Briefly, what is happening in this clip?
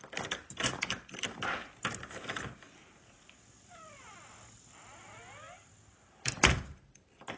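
Doorknob of a panelled exterior door being turned and rattled, the latch clicking many times.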